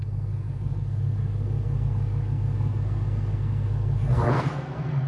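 Dodge Challenger SRT Hellcat's supercharged 6.2-litre V8 running with a deep, loud exhaust rumble that slowly builds, heard through the open window. About four seconds in there is a brief harsh rush of noise, after which the lowest part of the rumble drops off.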